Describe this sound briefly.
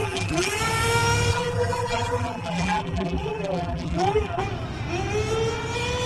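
Small single-cylinder two-stroke glow engine of a 1/8-scale nitro RC car running high as the car drives.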